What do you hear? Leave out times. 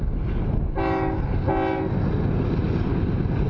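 BNSF diesel locomotives sounding their air horn.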